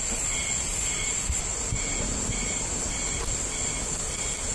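Insects keeping up a steady high-pitched buzz, with a fainter chirp repeating about twice a second, and a few soft knocks as bamboo hook sticks are handled.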